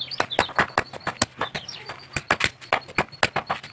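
Curved knife blade striking a coconut husk held on a wooden block, shredding it into coir fibre and pith: a dozen or so sharp, irregular knocks.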